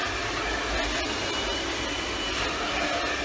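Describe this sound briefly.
Hand-held hair dryer running steadily, blowing on hair being styled over a round brush, with a faint wavering whistle in the rush of air.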